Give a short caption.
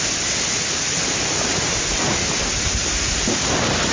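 Steady rushing noise of running water throughout.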